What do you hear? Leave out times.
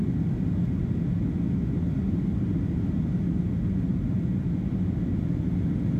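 Steady low rumble of a jet airliner in flight, heard inside the cabin: engine and airflow noise through the fuselage, with a faint steady whine on top.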